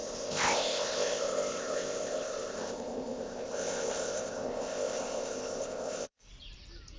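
Rattlesnake shaking its tail rattle: a steady buzz that stops abruptly about six seconds in.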